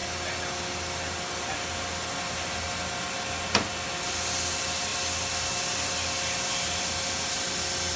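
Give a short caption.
Horizontal CNC machine running, a steady hum with several held tones as its table travels under power.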